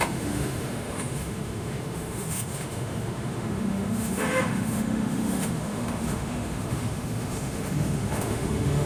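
Street traffic in the background, with a short vehicle horn toot about four and a half seconds in. Scattered clicks and rustles come from bubble-wrapped bicycle parts being handled.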